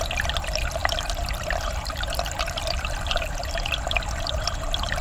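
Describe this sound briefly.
Shallow creek water trickling and splashing over and between rocks: a steady babble of many small splashes.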